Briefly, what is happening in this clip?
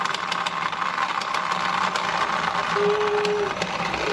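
Battery-powered mini makeup-sponge washing machine running, its small motor spinning a beauty blender in soapy water with a steady whir and a constant rattle of clicks. The machine is filled with too much water, so water spills out of it.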